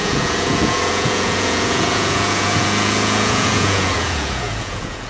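Exhaust of a Subaru Legacy's EJ25 2.5-litre flat-four, revved in neutral and held at raised revs for about four seconds, then dropping back toward idle about four seconds in.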